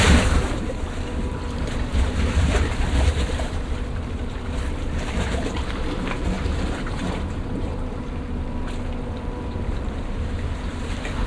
lipari, harbour - hollow pier
harbour area, water swasing in hollow pier